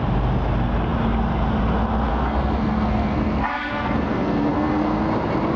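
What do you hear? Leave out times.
Car engines revving up and down with stretches of steady revs in between, loud and close throughout.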